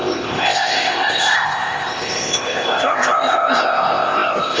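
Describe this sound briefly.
Indoor basketball game heard in a gym hall: players and spectators shouting and talking, with a basketball bouncing on the hardwood court, all echoing in the large room.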